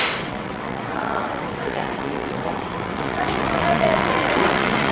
Walking through the traditional market, Traffic Sound
Sony Hi-MD MZ-RH1 +Sony ECM-MS907